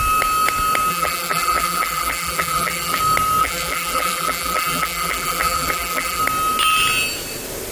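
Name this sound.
anvil hammering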